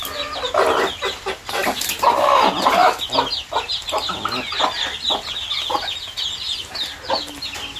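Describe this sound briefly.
Mother hen clucking low and repeatedly to her brood while her chicks peep continuously in high, short cheeps, with scattered soft clicks.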